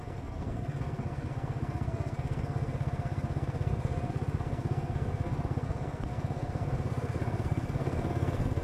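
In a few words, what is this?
motorcycle engine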